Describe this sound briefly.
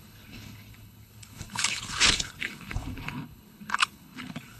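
Handling noise from a channel catfish being held on a wet, algae-covered rock at the water's edge: scattered clicks, scrapes and wet crunching.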